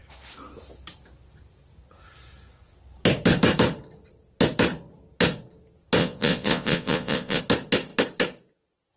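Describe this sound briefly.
Loose nested pieces of a machined metal turner's cube clinking against the cage and a metal pick as they are poked and turned.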